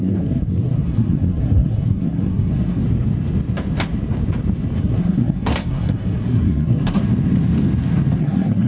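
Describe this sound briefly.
A steady, loud low rumble.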